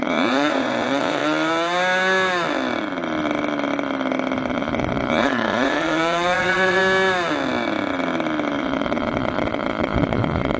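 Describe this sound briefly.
Meteor 60 MkII two-stroke glow engine running on a test stand and driving an 11x7 propeller. Its pitch rises and falls several times as it is revved up and brought back down.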